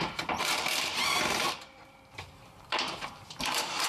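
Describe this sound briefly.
Hand tools and a power tool removing the bolts that hold a car's upper radiator support: scattered sharp clicks.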